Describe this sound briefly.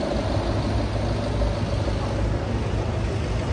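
Busy city road traffic.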